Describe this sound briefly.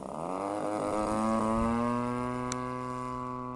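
DLE 20 single-cylinder two-stroke petrol engine of a radio-controlled aerobatic plane flying past: a loud buzzing drone that drops in pitch as it passes.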